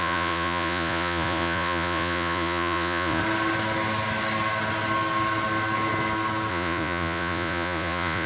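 Two-stroke Suzuki pickup engines running hard at highway speed, a steady unchanging drone over road and wind noise.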